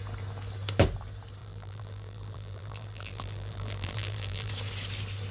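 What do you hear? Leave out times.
Liquid boiling in a pan as a wooden spoon stirs it.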